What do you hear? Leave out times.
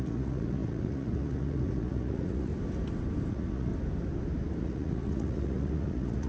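Boeing 787-9 Dreamliner heard from inside the cabin: a steady engine hum while taxiing.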